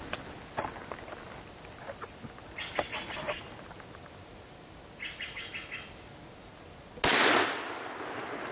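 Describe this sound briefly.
A few short chirping calls.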